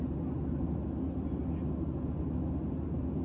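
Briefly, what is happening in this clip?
Steady drone of a Boeing 737 airliner at cruise, heard inside the cabin.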